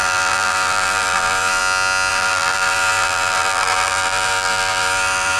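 Wahl Magic Clip cordless hair clipper running with a steady buzz as it is drawn straight back through the beard under the chin.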